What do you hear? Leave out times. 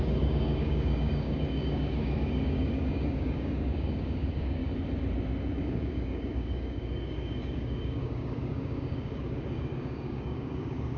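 Siemens Charger SC-44 diesel-electric passenger locomotive running at a station.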